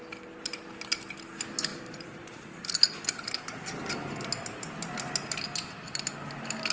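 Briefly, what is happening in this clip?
Ratcheting wrench clicking in quick runs as the bolts holding the stud extractor kit's drill guide block to an LS cylinder head are undone, with scattered sharp metal clinks.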